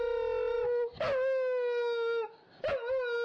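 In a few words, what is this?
dog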